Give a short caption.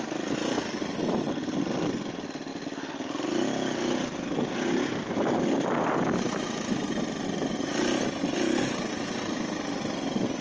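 KTM 350 EXC-F's single-cylinder four-stroke engine, revving up and down under changing throttle as the bike is ridden along a rough dirt trail.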